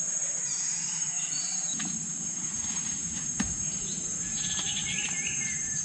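Insects droning steadily at a high pitch, with birds chirping over them, and a single light knock about three and a half seconds in.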